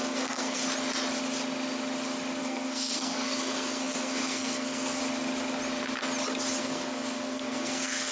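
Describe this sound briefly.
Cotton cord rustling and rubbing in short, scattered bursts as net knots are tied and pulled tight around a plastic mesh gauge, over a steady low electrical hum.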